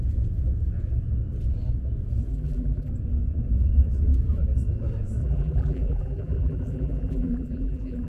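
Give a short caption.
Running noise of an Alfa Pendular electric tilting train heard from inside the carriage.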